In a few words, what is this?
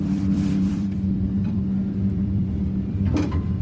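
scrubbing pad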